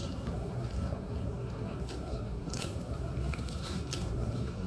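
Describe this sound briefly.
Eating sounds: a person biting and chewing crispy roti prata, with irregular crunchy clicks and mouth smacks. A faint steady hum runs underneath.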